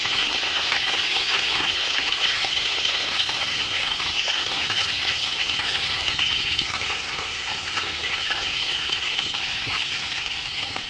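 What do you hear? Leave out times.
Whole tilapia (mojarras) frying in hot oil in a metal pot over a wood fire: a steady sizzle with fine crackling.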